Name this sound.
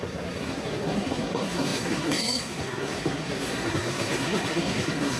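freight train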